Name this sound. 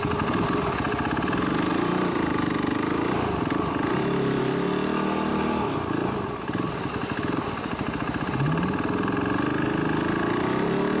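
motorcycle engine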